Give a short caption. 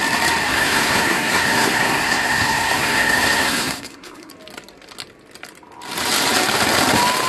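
Laveo Dry Flush toilet's electric flush mechanism running after its button is pressed: the motor twists the Mylar bag to seal the waste and draws a fresh section of bag down.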